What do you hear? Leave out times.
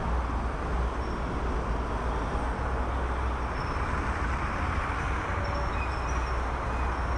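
Steady vehicle and road noise, mostly a deep, even rumble, from moving with a heavy-haul truck and lowbed trailer convoy through traffic.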